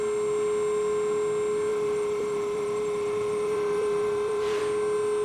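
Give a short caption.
Hydraulic pump of an RC Komatsu PC360 excavator model running with a steady, even-pitched electric whine as the boom, arm and bucket are worked, with a few faint brief ticks.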